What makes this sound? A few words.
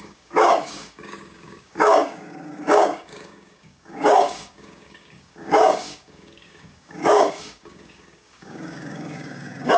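dog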